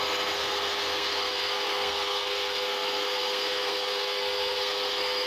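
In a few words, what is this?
table saw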